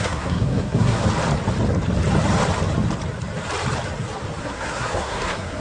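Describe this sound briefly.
Wind buffeting the microphone.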